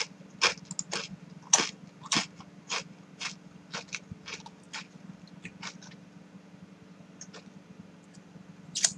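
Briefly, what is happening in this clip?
Potato chips being chewed.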